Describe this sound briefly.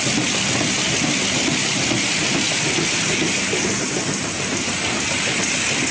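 High-speed carton folder-gluer running: a steady, dense mechanical clatter of belts, rollers and cardboard blanks feeding through, with a hiss over it.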